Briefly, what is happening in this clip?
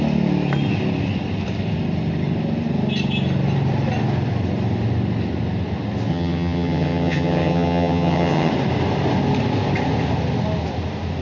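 A motor vehicle engine running.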